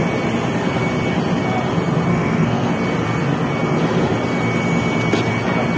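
Steady rushing noise with a faint thin high whine.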